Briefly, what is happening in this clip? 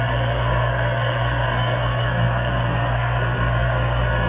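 Steady low hum under a constant hiss.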